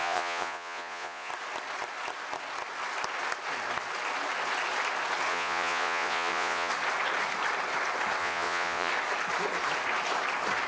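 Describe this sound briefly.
Audience applauding, the clapping of a large crowd. It eases a little early on, swells back up and holds.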